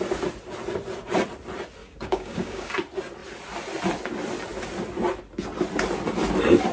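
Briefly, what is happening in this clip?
Rustling and rubbing of a stiff canvas Hermès Herbag being handled and opened out, with a few soft knocks as a smaller item is pushed and settled inside it.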